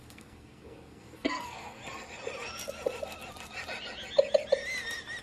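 A small dog chewing a piece of roasted seaweed snack taken from a hand, with scattered smacking clicks from about one and a half seconds in. A steady high-pitched tone sounds underneath from the same point.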